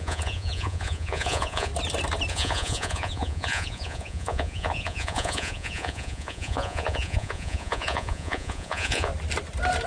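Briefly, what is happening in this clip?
A hen and her chicks pecking feed from a metal basin: a steady patter of beak taps on the metal, with a few short calls from the hen.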